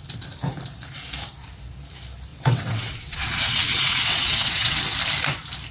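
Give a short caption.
Plastic spatula stirring a thick, simmering prawn sauce in a coated frying pan, knocking and scraping against the pan several times, over a sizzle.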